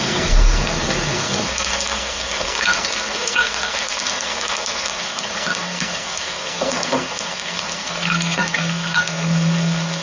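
Hot oil sizzling faintly as slices of vegan chả quế (wheat-gluten cinnamon loaf) fry in a pan, with many small sharp clicks and taps of chopsticks and a mesh strainer handling the pieces from about two seconds in.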